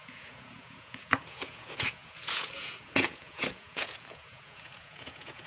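Paper bag and the loose papers inside it rustling and crinkling with a kitten inside, in a run of short crackles between about one and four seconds in, with fainter rustling otherwise.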